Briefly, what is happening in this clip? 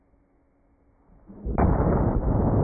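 A .577 Tyrannosaur cartridge going off outside a gun, loose in a bench fixture.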